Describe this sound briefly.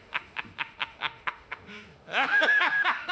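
A man laughing hard and loud: a high drawn-out opening cry.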